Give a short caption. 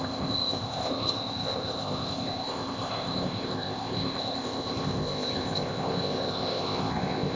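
Puff snack extrusion and core-filling line running: a steady mechanical din with a constant high-pitched whine over it.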